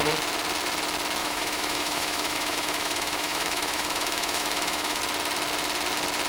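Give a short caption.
8mm film projector running.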